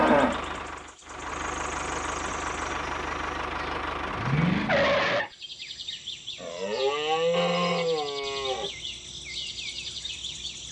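Cow mooing several times, the longest moo about six and a half seconds in, over a steady engine noise that stops about halfway; small birds chirp in the second half.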